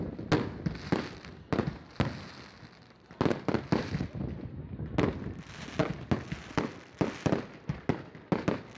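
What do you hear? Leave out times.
Fireworks going off overhead: a quick, irregular run of sharp bangs with crackling and hissing between them.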